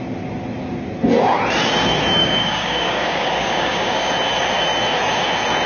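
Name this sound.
CNC router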